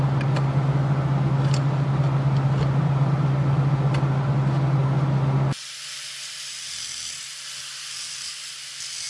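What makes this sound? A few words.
welder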